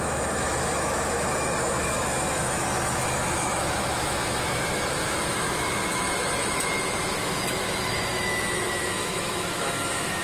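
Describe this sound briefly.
Single-engine propeller plane's engine and propeller running steadily, heard from inside the cockpit while the plane rolls on the airstrip after landing, with a high whine over the engine.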